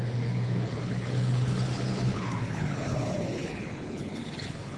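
A motor vehicle going past, its steady engine hum and road noise loudest a second or two in and fading after about three seconds.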